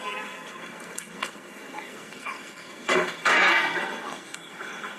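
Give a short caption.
Steel kitchenware knocking and scraping against a cooking pot as rice-flour balls are tipped off a steel plate into hot water and a wire strainer is put in the pot.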